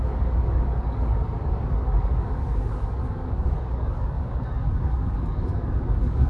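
Steady low rumble of a moving vehicle travelling along.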